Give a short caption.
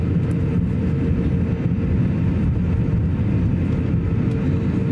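Cabin noise of an Airbus A350-900 taxiing, heard from a window seat over the wing: a steady low rumble from the Rolls-Royce Trent XWB engines at taxi power, with a steady mid-pitched hum running through it.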